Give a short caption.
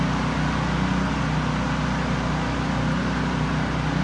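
Steady low background hum with an even hiss over it, the room tone of a large indoor showroom.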